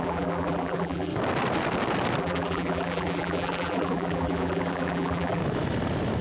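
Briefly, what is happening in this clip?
Wind rushing loudly over the phone's microphone on a moving motorcycle, with the motorcycle's engine running under it.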